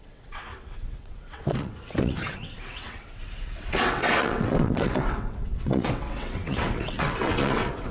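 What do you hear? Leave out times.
Ribbed metal roofing panel being handled: the sheet flexes, wobbles and knocks irregularly as it is carried and set down onto the roof battens.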